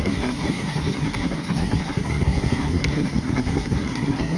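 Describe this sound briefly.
Dog sled gliding along a snowy trail: a steady rumbling scrape from the runners on the snow, mixed with wind buffeting the microphone.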